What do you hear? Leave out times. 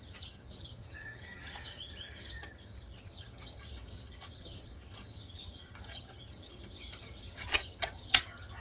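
Scissors snipping and trimming a thin piece of sheet metal.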